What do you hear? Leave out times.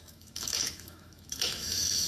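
A person chewing chicken feet and rice with the mouth full.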